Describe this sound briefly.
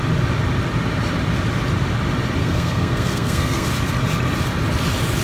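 Steady low hum inside a car.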